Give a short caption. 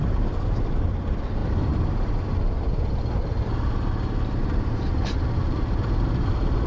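Motorcycle engine running steadily while riding, mixed with road and wind noise.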